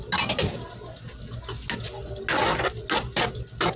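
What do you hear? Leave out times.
Sauce simmering in a metal wok, with faint bubbling.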